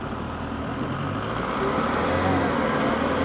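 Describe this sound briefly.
Motor vehicle traffic noise.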